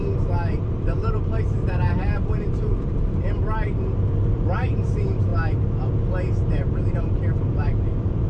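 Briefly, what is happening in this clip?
Steady low drone of a semi-truck's engine and road noise heard inside the cab at highway speed, under a man's talking voice.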